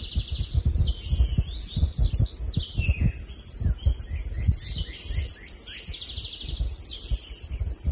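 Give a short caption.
A steady, high-pitched chorus of insects.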